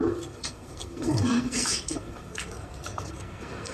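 Close-up mouth sounds of a man biting and chewing pork, with wet smacking clicks, and one louder mouth noise about one and a half seconds in.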